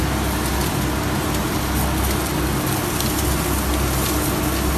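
Commercial gas grill burning with natural charcoal on its burners: a steady hiss with a low hum, and skewered chicken sizzling over the coals with faint crackles.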